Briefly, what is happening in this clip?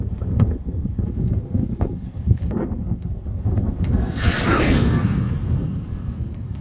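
Wind buffeting the microphone, a gusty low rumble throughout.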